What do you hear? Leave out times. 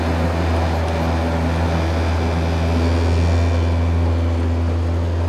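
Boat outboard motor running steadily under way.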